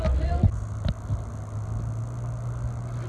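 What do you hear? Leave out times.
A few sharp knocks.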